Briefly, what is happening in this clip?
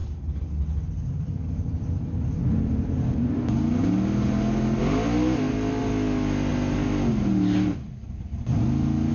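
Beretta-bodied drag race car's engine heard from inside the cockpit during a full-throttle drag strip pass.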